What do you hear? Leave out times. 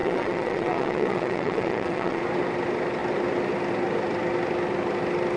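Steady engine hum of an idling fire truck, with faint voices.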